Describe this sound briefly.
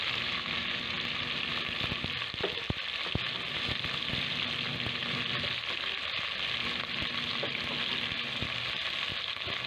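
Adobo meat frying in an aluminium pot on the stove: a steady, unbroken sizzle.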